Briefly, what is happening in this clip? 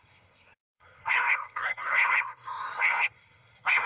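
Quail calling in a repeated phrase.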